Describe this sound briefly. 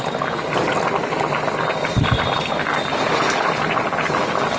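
Rice pudding (payesh) made with date-palm sap bubbling at a rolling boil in an aluminium pot: a dense, steady crackle of popping bubbles.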